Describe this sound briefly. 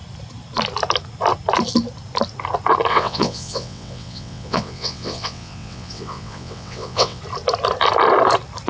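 Macaques eating: a run of short, irregular crunches and clicks.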